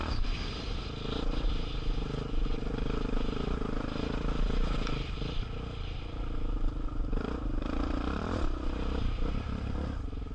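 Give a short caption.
Off-road motorcycle engine running at low trail speed, its note wavering with the throttle.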